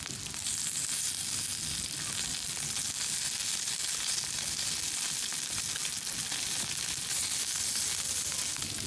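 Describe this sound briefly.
Chicken strips sizzling on a flat griddle pan: a steady frying hiss full of small spitting pops, swelling louder a few times.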